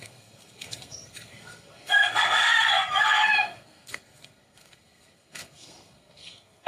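Gamecock rooster crowing twice: a quieter crow about two seconds in, then a much louder one near the end.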